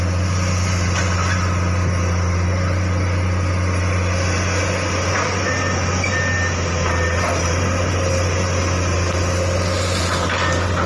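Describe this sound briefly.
Komatsu PC200 long-reach excavator's diesel engine running with a steady low drone while it works its arm into the trees.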